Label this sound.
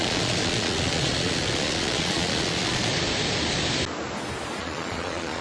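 floodwater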